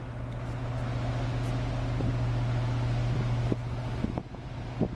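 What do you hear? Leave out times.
Freedom-class littoral combat ship's machinery giving a steady low hum as it passes close by.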